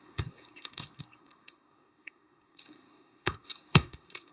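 Typing on a computer keyboard: a short run of key clicks about half a second in, a pause, then a second short run of clicks near the end.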